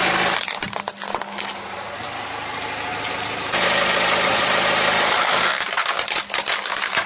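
Car engine idling as the tyre rolls onto a plastic spinning-top toy, which cracks and snaps a little over half a second in. After a steady engine hum, a second, longer run of plastic cracking and snapping comes near the end as the tyre crushes a plastic toy truck.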